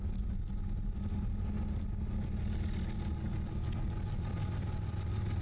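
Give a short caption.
A lashup of GE ES44AC and ET44AC diesel-electric freight locomotives approaching under power.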